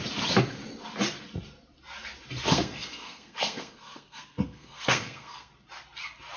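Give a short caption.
A sleeping husky's hind legs kicking and scrabbling against a wooden drawer unit and a rug, in irregular scuffs and knocks: the leg paddling of a dog dreaming.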